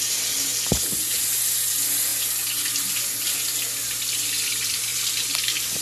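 Kitchen faucet running steadily into a sink, the stream splashing over tomatoes held under it by hand. A single thump sounds about half a second in.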